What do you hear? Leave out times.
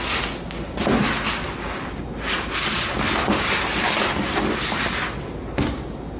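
A large printed vinyl wrap sheet handled on a worktable: irregular rustling and crackling with sliding scrapes as it is smoothed across the surface and lifted, plus a few short sharp knocks.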